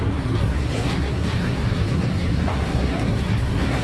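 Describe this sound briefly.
Freight cars of a passing train rolling by, gondolas loaded with pipe and tank cars: a steady rumble of steel wheels on the rails with occasional clicks as the wheels cross rail joints.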